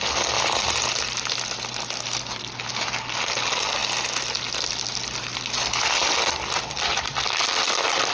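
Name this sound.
slime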